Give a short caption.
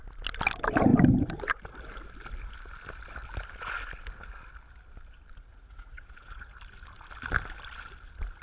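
Sea water sloshing and splashing over a GoPro in its waterproof housing as it bobs at the surface, dipping in and out of the waves, with sharp splashes at irregular moments.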